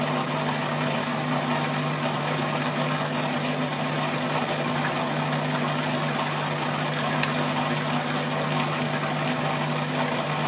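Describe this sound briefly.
Steady low hum with an even, water-like hiss that does not change, with no distinct events.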